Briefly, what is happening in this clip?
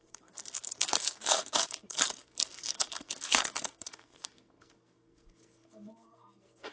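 Foil trading-card pack wrapper being crinkled and torn open in two bouts.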